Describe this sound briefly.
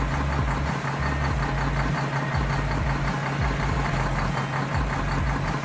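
A steady, unchanging engine idle with a fast, even low rumble.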